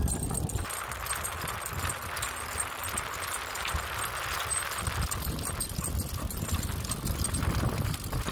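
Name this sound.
dog footsteps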